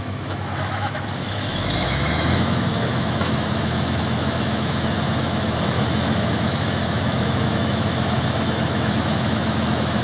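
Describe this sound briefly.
Diesel engine of a loaded Volvo logging truck running under load as it pulls away.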